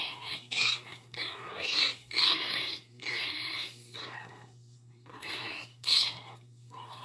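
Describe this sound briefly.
Miniature pinscher puppies growling in play as they tug at a cloth toy: a long string of short, irregular growls and snarls.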